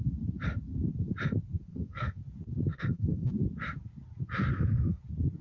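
A woman breathing out the eight-count exhale of 4-7-8 breathing in short 'bump' breaths. Seven quick puffs come about three-quarters of a second apart, and the last one is drawn out longer.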